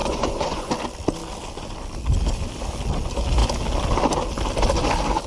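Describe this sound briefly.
Mountain bike riding down a leaf-covered dirt trail: tyres rolling and crunching over dry leaves, with the bike's chain and parts rattling and clicking over bumps and wind buffeting the microphone.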